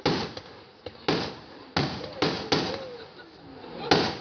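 Aerial firework shells bursting overhead: about six sharp bangs, each trailing off in an echoing rumble, the loudest a little after four seconds in.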